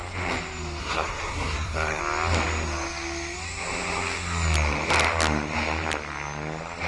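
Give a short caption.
Align T-rex 550 electric RC helicopter flying aerobatics: the whine of its brushless motor and rotors is heard throughout.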